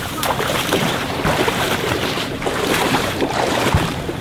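A person wading through shallow marsh water, each step splashing and sloshing at an uneven pace, with reeds brushing past and a few short knocks.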